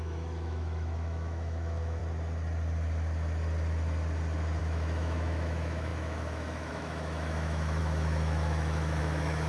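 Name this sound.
truck engine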